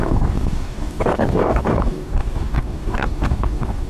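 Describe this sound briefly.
Wind buffeting the microphone hard in gusts, over the rush and splash of the bow wave along a sailing yacht's hull as it sails at speed.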